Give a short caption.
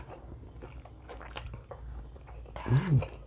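Close-miked eating of fried instant noodles: wet chewing and slurping as noodle strands are drawn in from chopsticks, with many small clicking mouth noises.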